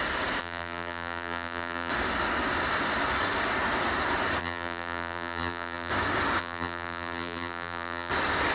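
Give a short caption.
A long freight train of covered hopper wagons rolling past: a steady rumble and rattle of steel wheels on the rails.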